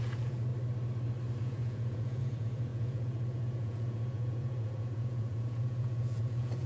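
A vehicle engine idling steadily with a low hum, heard from inside the cab; it cuts off suddenly near the end.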